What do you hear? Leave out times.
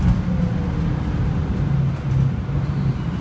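Interior ride noise of a Scania Citywide LFA articulated city bus under way: a steady low drone from the drivetrain with road rumble.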